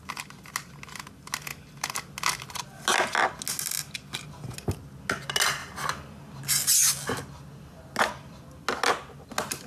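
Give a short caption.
Handling noise from a small diecast model car and its surroundings: irregular light clicks, taps and short scrapes.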